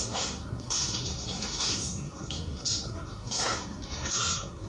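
Plastic toy pieces clicking and clattering as they are handled and fitted together: a series of light clicks, roughly one a second.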